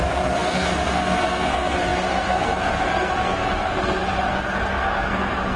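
Elevated metro train crossing a steel viaduct, a steady rolling noise with a held whine, a little louder just after the start.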